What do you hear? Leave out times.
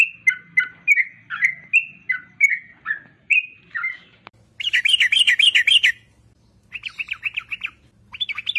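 Yellow-vented bulbul (trucukan) calling.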